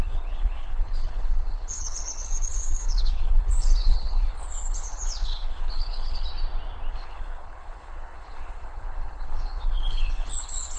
Marlotpad, Den Haag, Nederland - Bi9rd at the Marlot Park
Birds at the Marlot PArk. Recorded with a Tascam DR100-MK3
23 April, 13:31